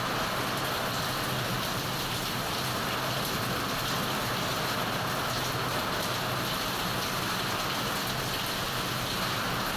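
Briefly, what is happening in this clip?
Steady heavy typhoon rain pouring down amid strong wind.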